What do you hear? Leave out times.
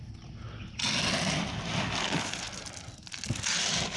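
Metal scoop digging into a plastic tub of dry shelled corn and feed pellets.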